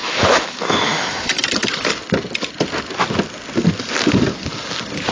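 A fast, irregular run of clicks, knocks and rattles from handling in a fishing boat while a freshly caught fish is dealt with.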